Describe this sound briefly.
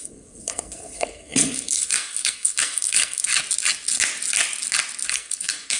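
Pepper mill being twisted to grind black pepper.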